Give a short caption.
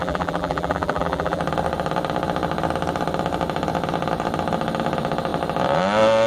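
Homemade RC boat's 21.2 cc Echo two-stroke weed-eater engine on a straight pipe, running at high revs on the water.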